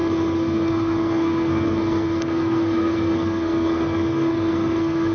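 Steady mechanical hum: one constant drone over a rushing noise.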